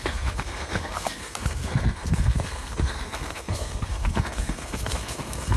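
Footsteps of people jogging along a dry dirt track: a quick, irregular patter of footfalls over a low rumble on the microphone.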